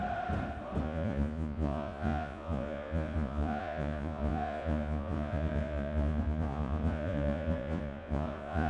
FC St. Pauli against Werder Bremen, nearby the guest fan block. Before game starts, guest supporters start bengal flares
9 April 2022, ~13:00